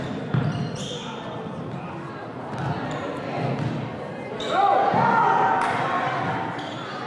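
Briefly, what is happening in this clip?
A basketball bouncing on a hardwood gym floor amid players' and spectators' voices.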